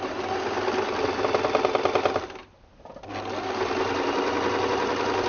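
Electric sewing machine stitching lace trim onto fabric, running fast with a rapid, even needle rhythm. It stops for about half a second just before halfway, then starts again.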